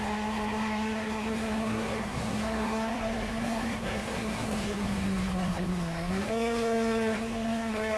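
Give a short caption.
Fiat 124 Coupe race car's four-cylinder engine heard from inside the cockpit, held high in the revs at racing speed.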